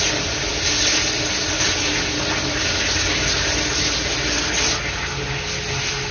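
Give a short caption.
Kitchen faucet running into a sink while bowls are rinsed and hands washed.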